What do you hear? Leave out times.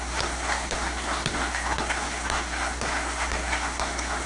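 A roomful of people applauding.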